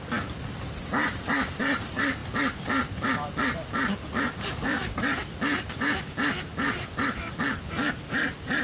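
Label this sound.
duck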